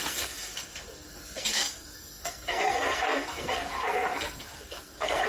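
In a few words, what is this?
packet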